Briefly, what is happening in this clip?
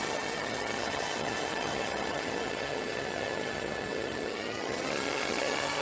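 Wing Wing Z-84 flying wing's electric motor and propeller, heard from an onboard camera: a steady whine over wind rush.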